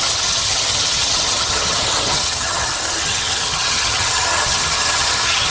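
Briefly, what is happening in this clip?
Homemade sandblaster, built from used air-compressor tanks, blasting through its hose nozzle.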